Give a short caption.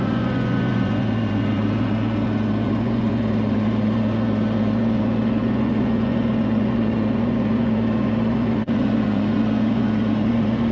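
Compact tractor engine running at a steady speed while the tractor is driven, a constant low hum throughout.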